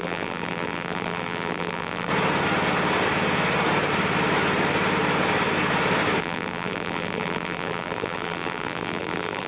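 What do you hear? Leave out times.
A small engine running steadily.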